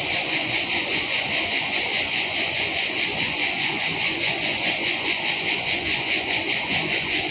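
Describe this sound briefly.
A faint, steady chorus of insects.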